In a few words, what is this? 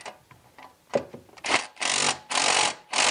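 power ratchet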